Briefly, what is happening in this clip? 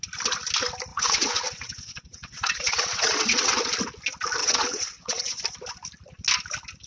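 Water splashing and sloshing in a pot as live fish are dropped in from a cast net and thrash, with hands stirring the water. The splashes come in irregular bursts with short pauses.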